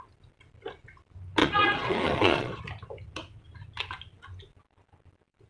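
Metal ladle stirring and lifting beef trotters in thick curry in a metal pot: wet sloshing, drips and light clinks against the pot. About one and a half seconds in, a louder pitched tone sounds for about a second.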